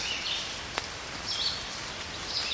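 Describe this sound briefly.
Outdoor nature ambience: a steady hiss with many short, high chirps scattered throughout.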